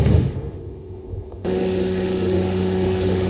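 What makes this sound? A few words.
steam locomotive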